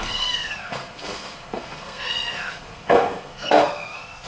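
Domestic cat meowing: two high meows, each rising and then falling in pitch, followed by two sharp knocks about half a second apart, the loudest sounds here. A third meow begins near the end.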